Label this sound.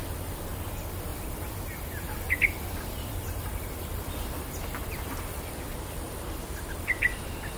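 parrot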